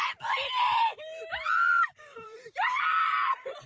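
A young woman's voice screaming three times in quick succession, high-pitched, each scream about half a second to a second long; staged, play-acted screams rather than real fright.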